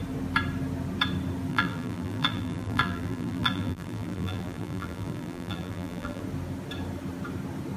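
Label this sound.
wall clock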